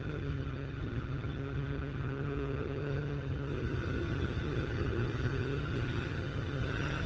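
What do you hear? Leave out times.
BMW F800R's parallel-twin engine running under way, its pitch rising and falling several times with the throttle, over steady wind rush on the microphone.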